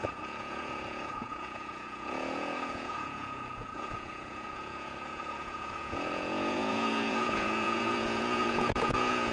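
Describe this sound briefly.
Dirt bike engine heard from on board, its pitch rising and falling as the throttle is worked on a loose dirt trail, with a few sharp clicks.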